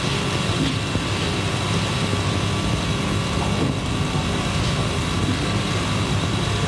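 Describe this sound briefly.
Steady hiss and hum of an old analog film or tape soundtrack, with a few faint whining tones held throughout.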